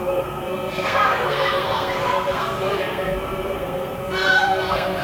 Moabit, Berlin, Germany - Penalty Shootout screams, Champions League final, Bayern Munich v Chelsea
Fans caught up in the atmosphere of the match while watching it on TV a couple of buildings distant. Obviously Bayern supporters, it all goes wrong when Chelsea win (maybe around 4'20" in). Even the soundscape sounds disappointed. Some of the longer gaps between events have been edited, so it's not quite real time.
19 May 2012